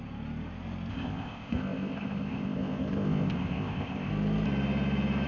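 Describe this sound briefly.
Toyota forklift's engine running as it drives over snow.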